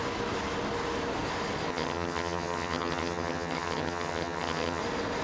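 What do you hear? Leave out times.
Many screw-making machines running together on a factory floor: a dense, steady mechanical clatter with a constant hum underneath.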